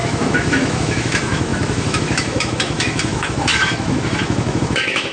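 Wok stir-frying at a hawker stall: a metal ladle and spatula strike the wok in a quick run of sharp clanks over the sizzle of frying, with a steady low rumble underneath.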